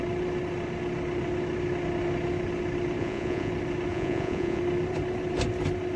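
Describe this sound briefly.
Vehicle engine running at a steady speed, holding one even pitch.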